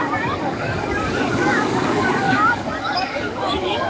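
Indistinct chatter of many people talking at once, a crowd of beachgoers, over a steady background hiss of outdoor noise.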